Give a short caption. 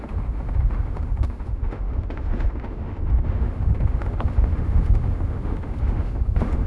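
Wind rumbling on the camera microphone of a mountain bike riding fast down dirt singletrack, with the tyres rolling on the dirt and light rattles from the bike over the bumps.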